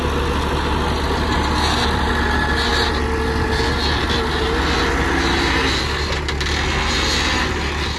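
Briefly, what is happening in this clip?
JCB 3CX backhoe loader's diesel engine running steadily as the machine works and drives its loaded front bucket to the dump truck.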